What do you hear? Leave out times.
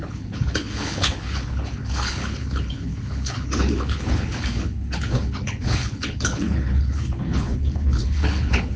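A person chewing and smacking while eating a home-cooked curry meal, an irregular string of short mouth clicks and bites.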